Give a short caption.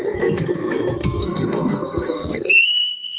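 A whistle blown in a dozen or so short, high blasts at irregular intervals, over loud heavy breathing and voices of running men.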